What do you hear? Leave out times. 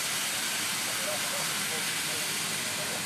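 Steam locomotive venting steam in a loud, steady hiss as it rolls slowly past.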